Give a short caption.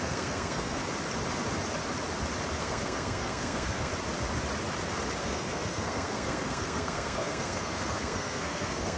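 Mountain river water rushing over rocks: a steady, even rush with no breaks.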